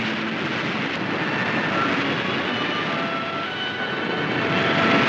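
Surf washing over and breaking on coastal rocks: a steady rushing that swells into a louder surge near the end.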